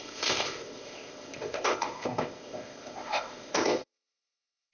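Wire fryer basket being shaken and knocked against the fryer to drain the oil off fresh fries: a few sharp metal knocks over a faint sizzle. The sound cuts off suddenly to dead silence near the end.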